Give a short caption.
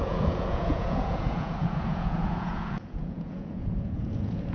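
Wind buffeting the microphone.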